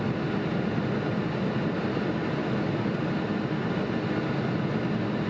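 Steady rumble inside the flight deck of a Boeing 747-400 taxiing, from its engines at taxi power.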